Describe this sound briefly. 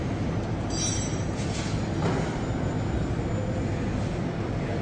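Steady background noise of a busy car workshop in an underground parking garage.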